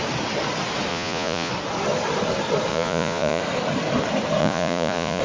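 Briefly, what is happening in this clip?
Mountain stream running over rocks, with a small cascade splashing into a pool.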